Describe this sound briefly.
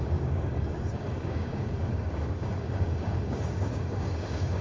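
Norfolk Southern freight train of loaded open-top hopper cars rolling across a steel girder bridge: a steady low rumble of wheels on rail.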